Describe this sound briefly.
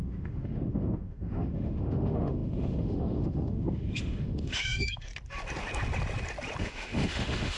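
Wind buffeting the microphone in uneven gusts.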